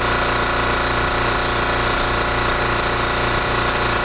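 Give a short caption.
Electric air compressor running steadily with a constant pitch.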